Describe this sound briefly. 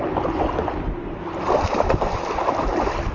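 Wind buffeting the microphone over water lapping at a boat's hull, in several louder gusts of noise.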